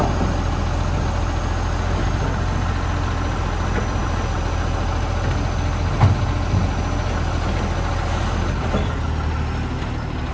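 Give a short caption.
Dennis side-loading garbage truck's engine idling and pulling forward between bin lifts, with a few short knocks from the lifting arm and bins.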